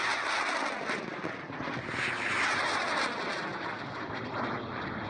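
Two M-class high-power rocket motors burning at once as the rockets climb away: a loud, rough roar full of crackle, easing off slightly toward the end.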